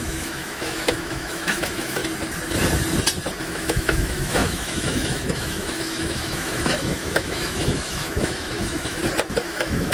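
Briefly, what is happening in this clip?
Irregular hammer knocks on a stainless steel sheet.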